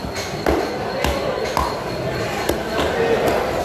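A heavy long-bladed knife chopping through a large grouper onto a thick chopping block: four sharp chops, each with a dull thud, at uneven intervals through the first three seconds.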